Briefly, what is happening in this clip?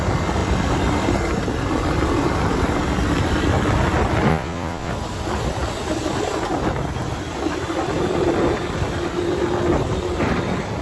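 Honda ATC 250SX three-wheeler's single-cylinder four-stroke engine running while being ridden over dirt, its pitch rising and falling with the throttle.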